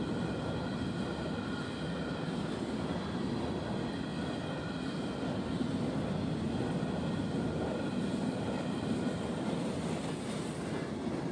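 Freight cars of a CSX mixed manifest train rolling past at speed: a loud, steady rumble and clatter of steel wheels on the rails, with faint steady high-pitched tones over it.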